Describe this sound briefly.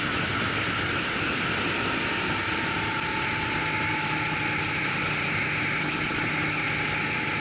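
Racing go-kart engine running under way on track, heard from the kart itself as a steady dense noise.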